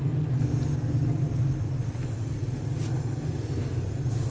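Steady low rumble, with a faint tap about three seconds in.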